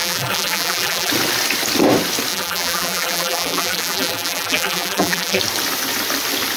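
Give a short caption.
Chicken pieces shallow-frying in hot oil in a pan: a steady sizzle with small crackles throughout.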